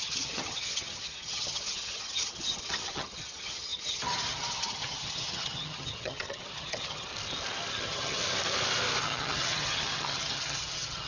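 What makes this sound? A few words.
sizzling food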